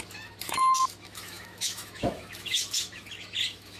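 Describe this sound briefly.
Kakariki, a yellow red-fronted parakeet, giving many short, sharp squawks and chirps at irregular intervals.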